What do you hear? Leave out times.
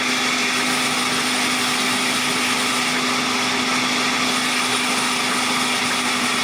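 Large belt-driven sawmill band saw running steadily while sawing through a thick mahogany slab: a constant hum with an even hiss of the blade in the wood, unchanging throughout.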